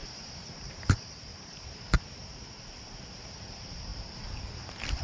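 Steady high-pitched buzz of insects, crickets or similar, with two sharp clicks about a second apart near the start.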